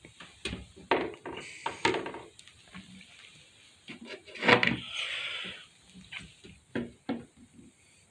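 Scattered knocks, taps and rustles from the phone being handled and moved about, the loudest about four and a half seconds in.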